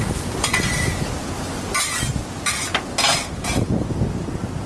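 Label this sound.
spatula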